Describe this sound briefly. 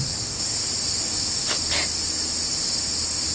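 Steady high-pitched chorus of crickets and other autumn insects, with a low hum underneath. Scattered light clicks and knocks come through it.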